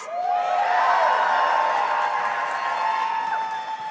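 Audience cheering and whooping over applause, many voices at once, swelling about half a second in and fading near the end.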